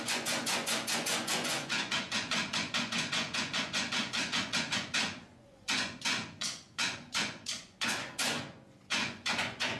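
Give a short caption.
An ensemble drumming fast, even rhythms with sticks on wooden school desks.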